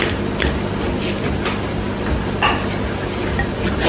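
Knife cutting through the baked crust of a tart in a ceramic pie dish: a few faint, irregularly spaced ticks and crunches, with one short scrape a bit past halfway, over a low steady hum.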